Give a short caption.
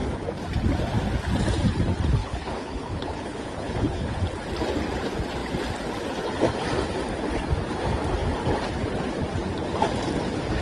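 Sea water washing and lapping against the concrete tetrapods of a breakwater, with wind rumbling on the microphone.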